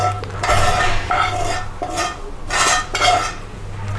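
Metal spoon scraping oily ground spice mix out of a frying pan into a steel bowl, a series of short scraping strokes with light metallic ringing.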